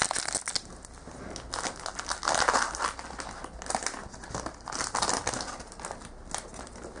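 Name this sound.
foil wrapper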